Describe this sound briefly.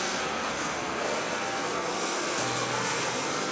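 Twin-engine jet airliner on final approach with gear down, passing low overhead: a loud, steady jet roar with a faint high whine.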